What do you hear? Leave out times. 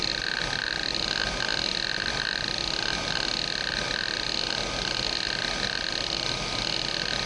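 1992 JVC JDE2042M10-1 40 MB 2.5-inch IDE hard drive, its head actuator seeking back and forth in the sweeping patterns of the hdmotion program. The seek chatter swells and fades in a regular rhythm that speeds up and grows quieter.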